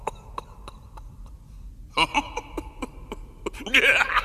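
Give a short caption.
Guttural vocal sounds from a horned anime demon.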